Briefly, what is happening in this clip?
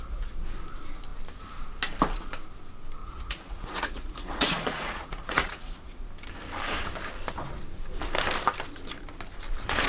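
Fresh vayana leaves rustling and snapping as they are plucked by hand from a leafy branch and stacked together: a run of irregular crisp crackles.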